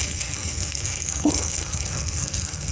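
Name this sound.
griddle sizzle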